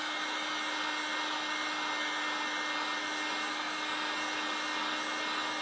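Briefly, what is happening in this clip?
Electric heat gun blowing with an even whir and a steady low hum as it heats a bamboo cane to soften it for straightening.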